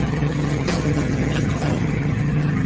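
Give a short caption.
A vehicle engine running steadily at idle.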